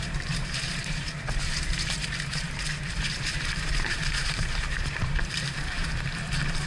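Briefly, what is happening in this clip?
Electric mountain bike riding over a loose dirt trail: a steady rolling hiss with many small crackles and clicks from the tyres on the ground.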